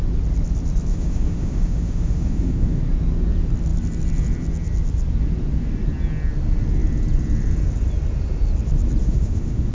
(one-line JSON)
{"title": "Alprech creek", "date": "2009-07-18 15:00:00", "description": "Summer afternoon on a promontory next to the seashore, with crickets, birds, a large plane up high and a toy plane near.", "latitude": "50.69", "longitude": "1.56", "altitude": "17", "timezone": "Europe/Paris"}